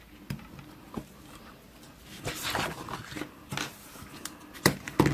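Small scissors snipping into cardstock in a few short, faint cuts, with rustles of the stiff card being handled; the loudest snips and rustles come near the end.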